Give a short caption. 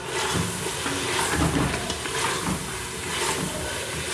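Mutton, onions and spices sizzling over high heat in an aluminium pressure-cooker pot, being browned dry for bhuna gosht.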